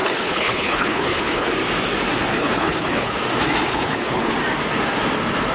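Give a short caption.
New York City Subway R179 train running past the platform and out into the tunnel. Its wheels clatter over the rail joints.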